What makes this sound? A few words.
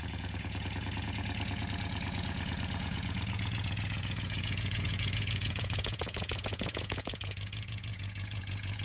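car engine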